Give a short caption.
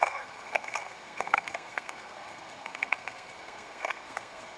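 A Steller's jay picking at a pile of peanuts in the shell.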